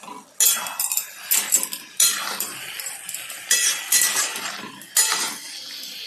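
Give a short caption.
A spatula scraping and clinking against a metal frying pan as chopped greens and potato are stirred, in quick, irregular strokes.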